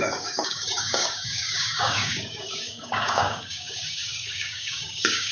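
Metal spatula stirring and scraping rice around a wok, a run of irregular scrapes over a steady hiss.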